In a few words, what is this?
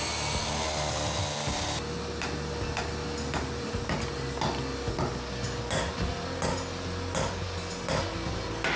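hammer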